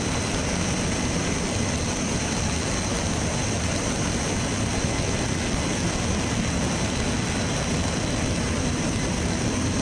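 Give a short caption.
Steady cabin noise of a C-17 Globemaster's four turbofan engines in flight, heard inside the cargo hold with rushing air from the open paratroop door.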